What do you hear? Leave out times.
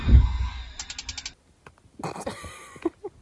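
Several dull thumps from a cat pouncing on a car windshield, heard from inside the car, along with a mechanical whirring.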